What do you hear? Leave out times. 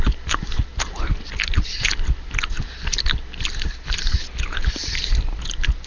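A person chewing a mouthful of crunchy homemade granola (oats, almonds and sunflower seeds) close to the microphone, a run of irregular small crunches.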